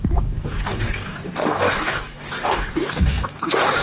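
Water splashing and sloshing in irregular bursts as a hooked barramundi thrashes at the surface close beside a small boat.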